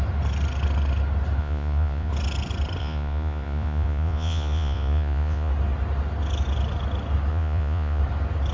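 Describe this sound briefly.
Tabby cat purring steadily while being stroked.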